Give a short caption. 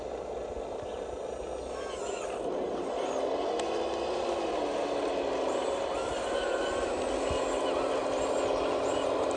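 Radio-controlled Cat D10T model bulldozer running and pushing sand.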